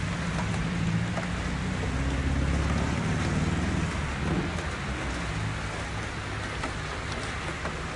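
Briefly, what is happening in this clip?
Steady heavy rain pouring down on a road and roofs, a dense even hiss.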